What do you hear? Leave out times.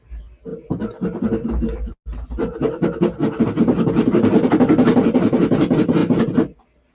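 Paintbrush scrubbing and scratching in paint on a palette, loading it with yellow.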